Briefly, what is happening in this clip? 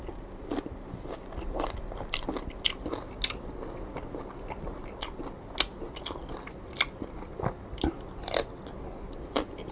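Crisp crunching bites and chewing of raw green mango, close to the microphone.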